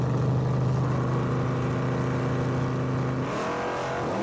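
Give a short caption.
Chevrolet Malibu drag car's engine idling at the starting line.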